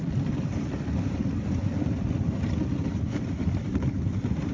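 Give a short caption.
Steady low rumble of wind buffeting the microphone on a moving husky-drawn sled.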